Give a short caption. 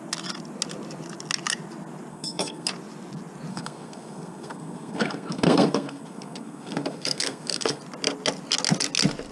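Hand-disassembly of a projection-TV CRT assembly: scattered sharp clicks, knocks and clinks of metal and plastic parts and hand tools being handled and set down on a work table.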